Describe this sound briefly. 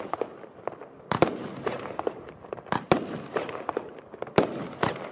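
Evolution Feuerwerk 'Lights of Heaven' firework battery firing shot after shot.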